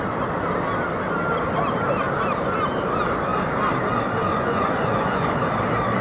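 Massed calling of a cliff seabird colony: many short, nasal, rising-and-falling calls from numerous birds overlapping continuously, over a steady background rush.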